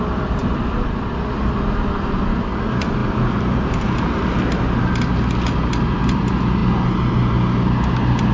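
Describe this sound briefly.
Road traffic heard close by while riding: a motor vehicle's steady engine hum and tyre noise, with scattered light clicks.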